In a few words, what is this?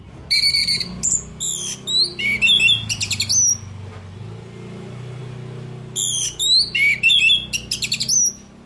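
thrush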